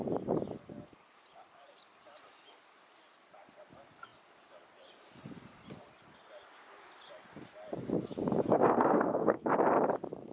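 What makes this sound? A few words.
bird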